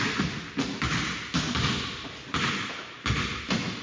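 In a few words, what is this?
basketball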